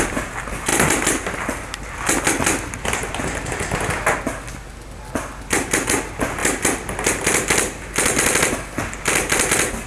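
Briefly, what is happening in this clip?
First Strike T15 paintball marker firing on full auto.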